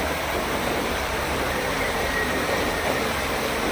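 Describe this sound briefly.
Muddy floodwater rushing past in a steady, loud roar: a flash flood running across a road.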